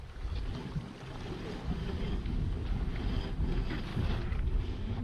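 Wind buffeting the microphone over the hiss of water rushing past the hull of a Sun Odyssey 33.1 sailing yacht under way in a choppy sea.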